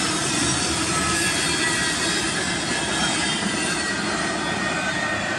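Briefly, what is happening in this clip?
Intermodal freight cars carrying trailers and containers rolling past on steel rail: a steady rumble and rattle of wheels and cars.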